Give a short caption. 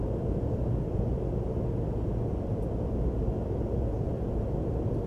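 Steady engine and airflow noise of an airliner in flight, heard inside the cabin.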